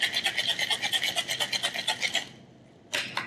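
Ice rattling in a metal cocktail shaker during a hard shake, a fast, even rhythm of strokes that stops about two-thirds of the way through. Then two sharp knocks as the shaker is broken open.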